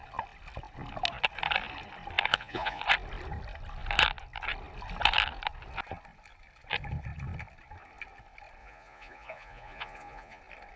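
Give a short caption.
Seawater sloshing and gurgling around a camera held in the sea while snorkeling.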